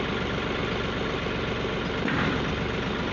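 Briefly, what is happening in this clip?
Kioti DK5310 compact tractor's diesel engine running steadily while it lifts a feed tote of about 2,100 pounds with its front-loader forks.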